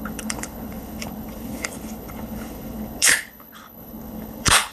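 Aluminium drink can of sparkling water being opened. Fingernails tick and pick at the pull tab, then two sharp cracks about a second and a half apart as the tab breaks the seal.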